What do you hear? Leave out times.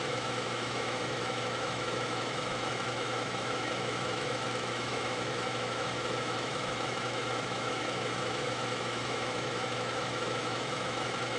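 Steady, unchanging mechanical running noise: a constant whir with several held tones over an even hiss.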